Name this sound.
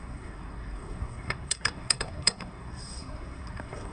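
wrench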